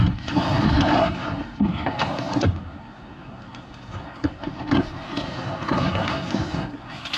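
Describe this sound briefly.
Handling noises inside a parked car with the engine off: keys jangling, rustling, and scattered clicks as the driver settles into the seat.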